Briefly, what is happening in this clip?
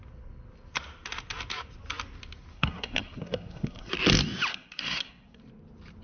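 Cordless power tool with a socket spinning the lug nuts off an ATV's front wheel.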